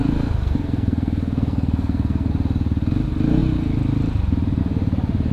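Yamaha WR155R's single-cylinder engine running at low revs with an even, rapid pulse.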